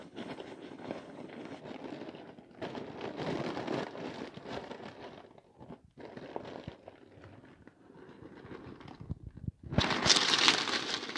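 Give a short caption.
Broth bubbling in a frying pan with rice noodles and vegetables, stirred with a wooden spatula.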